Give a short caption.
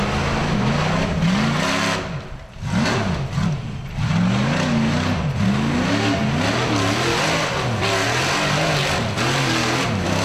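Rock bouncer buggy's engine revving hard again and again while climbing over rocks under load. The pitch rises and falls with each burst of throttle, and it drops off briefly a few times.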